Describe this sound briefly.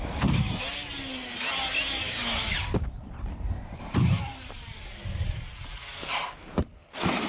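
Arrma Talion 6S brushless electric RC truck running flat out over hard-packed dirt and gravel: a rushing mix of motor and tyre noise that rises and falls with the throttle, broken by several sharp knocks as the truck lands. The sound cuts abruptly between short clips.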